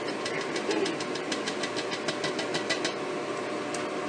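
Rapid, even tapping of a blender cup against a glass mason jar, about seven light knocks a second, shaking powdered egg out into the jar; the tapping stops about three seconds in.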